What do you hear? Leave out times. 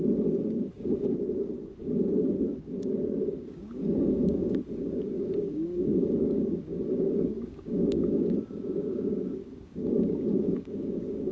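Muffled underwater noise picked up by a submerged camera.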